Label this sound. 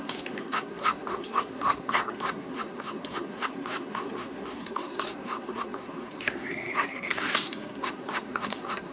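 coloured pencil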